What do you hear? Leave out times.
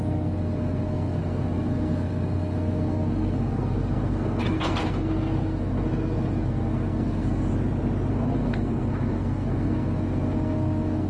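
Mini excavator's diesel engine running steadily, with a higher hydraulic whine that comes and goes as the boom and bucket move. Several sharp clanks, about five, from the bucket and arm as it digs into the soil.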